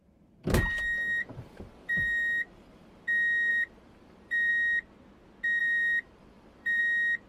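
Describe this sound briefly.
Vehicle reversing alert beeping.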